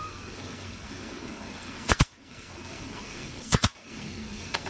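Pneumatic nail gun firing twice, about a second and a half apart, each shot a sharp double crack, then two faint clicks near the end, over a steady low hum.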